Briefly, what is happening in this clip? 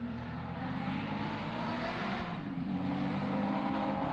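Air-cooled flat-six of a classic Porsche 911 rally car accelerating hard, its pitch climbing and dropping back at several quick gear changes.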